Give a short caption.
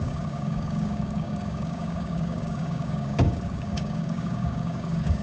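Fishing boat's motor running steadily at trolling speed.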